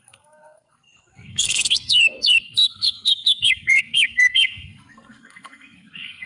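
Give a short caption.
Cucak ijo (greater green leafbird) singing in fast runs of loud whistled notes that sweep down in pitch. There are five bouts with short pauses between them, broken by a few brief harsh, noisy bursts.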